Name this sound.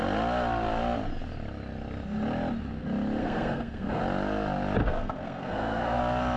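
ATV engine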